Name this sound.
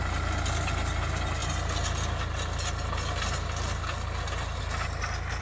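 tractor engine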